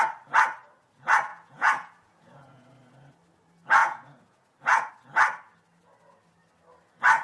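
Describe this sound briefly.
Small dog barking over and over: sharp barks in quick runs of two to four.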